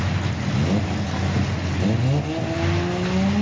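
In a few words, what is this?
race car engine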